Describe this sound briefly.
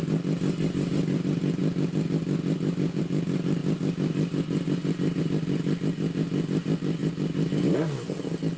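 2013 BMW S1000RR's inline-four engine idling through an Austin Racing GP2R exhaust.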